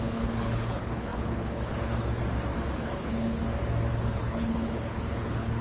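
City street ambience: a steady low engine hum from traffic, swelling and easing a little, over a wash of background noise.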